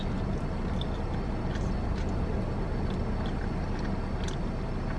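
Steady low vehicle rumble heard from inside a parked car's cabin, with faint scattered clicks and smacks of chicken being pulled off the bone and chewed.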